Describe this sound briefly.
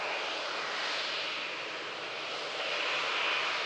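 Boeing 777X's twin GE9X turbofans whining steadily at taxi power.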